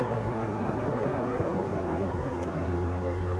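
Norfolk Southern double-stack intermodal train's cars rolling along the track, a steady low rumble of wheels on rail with a faint steady hum above it.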